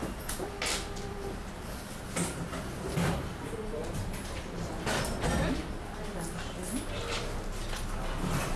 post office, kartaeuserwall, cologne
recorded june 4, 2008 - project: "hasenbrot - a private sound diary"